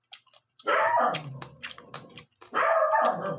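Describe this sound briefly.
A dog barking and whining in several drawn-out calls.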